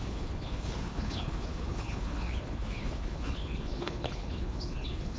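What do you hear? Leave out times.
Small birds chirping, many short quick chirps in a steady run, over a constant low background rumble.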